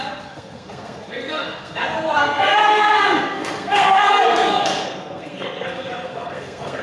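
Men's loud shouts in a large hall during a karate kumite exchange: two long yells, about two and four seconds in, with a few sharp slaps between them.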